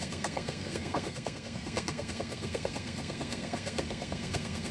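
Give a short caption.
Kitchen knife chopping and mincing garlic on a wooden cutting board.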